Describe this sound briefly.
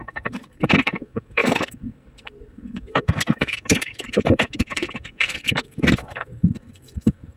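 Metal bed-frame parts being unpacked by hand.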